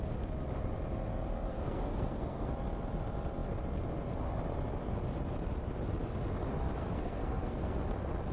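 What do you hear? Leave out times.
KTM Duke 390's single-cylinder engine pulling hard under acceleration at highway speed.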